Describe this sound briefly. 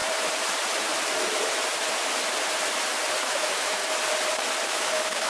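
Steady rushing noise of water splashing in a swimming pool as swimmers train, with a steady mid-pitched hum running under it.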